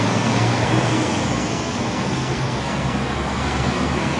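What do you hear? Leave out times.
Steady low background rumble with hiss, no distinct events.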